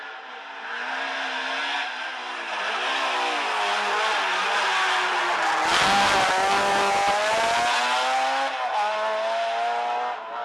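Ford Escort Kit Car rally car racing uphill, its engine revving hard and rising and falling in pitch through repeated gear changes. It passes close and is loudest about six seconds in, then fades away up the road.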